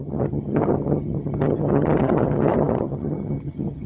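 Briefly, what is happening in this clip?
Wind buffeting the microphone: a loud, gusty rushing that rises and falls.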